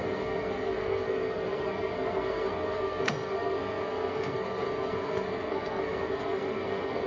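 Colchester Triumph 2000 lathe running with a steady mechanical whine from its drive and gearing, while its apron handwheel and feed levers are worked. A sharp metallic click comes about three seconds in, with a few fainter ticks after it.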